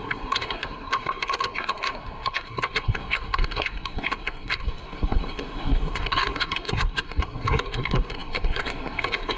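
Heavy rain striking the camera close up: a dense, irregular run of sharp ticks and taps over a hiss of rain, with a few dull low thumps in the second half.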